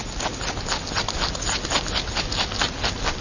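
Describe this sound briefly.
Rabbit cropping and chewing grass.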